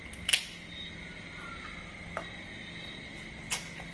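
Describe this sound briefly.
Cooked crab shells cracking and crunching as they are pried apart by hand and chewed: irregular sharp snaps and clicks, about fifteen of them, over a steady faint high-pitched hum.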